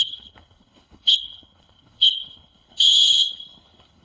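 A coach's whistle gives three short, sharp blasts about a second apart, then one longer, louder blast of about half a second. Each blast signals the players to run.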